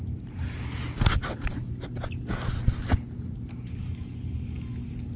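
Short clicks and rustles in two clusters, about a second in and between two and three seconds in, over a steady low hum.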